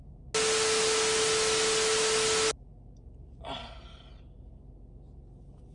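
A woman crying: a breath, then a shaky sigh about three seconds in. Between them comes a loud burst of static hiss with a steady hum in it, about two seconds long, that starts and stops abruptly.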